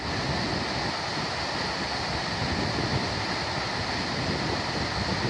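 River water tumbling over a weir: a steady, loud rush of white water.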